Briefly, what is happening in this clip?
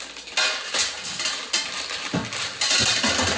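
Kitchen clatter: pots, dishes and utensils being handled, with several sharp knocks and rattles.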